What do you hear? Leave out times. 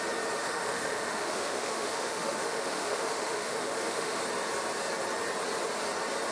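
Home-built KJ66 model gas turbine (jet engine) running.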